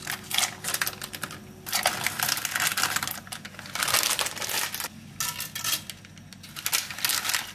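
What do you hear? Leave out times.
Chef's knife cutting on a wooden cutting board.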